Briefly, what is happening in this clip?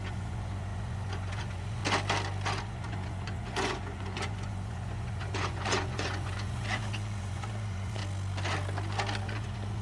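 Takeuchi TB135 mini excavator's diesel engine running steadily while it works, with several short bursts of clanking and crackling from the bucket dropping and scooping brush and debris.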